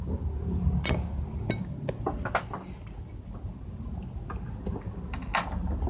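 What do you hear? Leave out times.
Scattered light clicks and taps.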